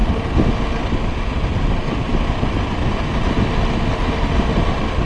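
Triumph Tiger 1200 GT Explorer's three-cylinder engine running steadily while riding along, with wind rushing over the microphone.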